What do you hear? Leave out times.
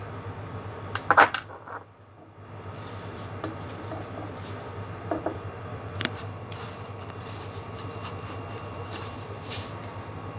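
Paintbrush rubbing over paper, with a few short clicks and knocks on the wooden table.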